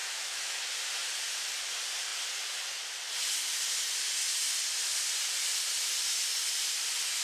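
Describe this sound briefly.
Steam locomotives blowing off steam.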